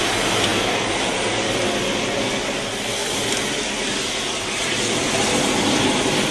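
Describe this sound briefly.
Room fire burning hard inside a small bedroom, giving a steady rushing noise with no break.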